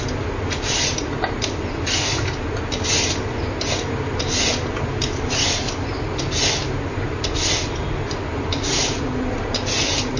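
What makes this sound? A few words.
vegetable peeler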